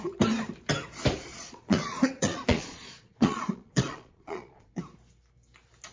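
A man laughing hard in short coughing bursts, about two a second, dying down toward the end.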